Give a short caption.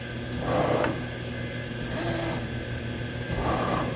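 Acu-Rite MillPWR CNC axis drive motors moving the mill table in a dry run of a program.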